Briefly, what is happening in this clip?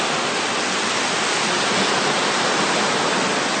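Small waves breaking gently and washing up on a sandy beach.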